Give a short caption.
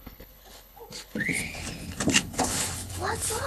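Straw hand broom sweeping sand across a metal pickup truck bed.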